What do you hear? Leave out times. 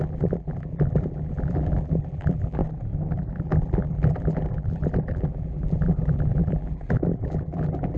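Wind buffeting the microphone of a camera on a downhill mountain bike at speed.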